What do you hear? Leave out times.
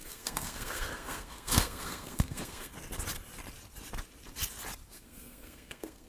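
Butter naan being torn apart by hand close to the microphone.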